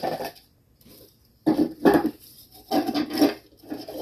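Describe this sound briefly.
Plastic grounds cup and lid of a Sboly conical burr coffee grinder being handled and refitted as the grinder is set up again, with no grinding: scattered plastic clicks, knocks and short scrapes.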